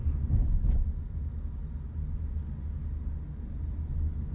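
A car driving on the road, a steady low engine and road rumble, with a brief louder knock about a second in.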